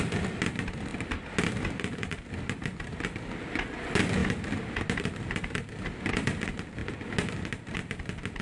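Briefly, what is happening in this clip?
Aerial fireworks shells bursting in a rapid, irregular barrage.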